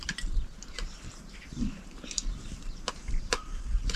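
Scattered light clicks and taps of dishes and cutlery as people eat, with a few faint, brief animal calls and a low rumble of outdoor air underneath.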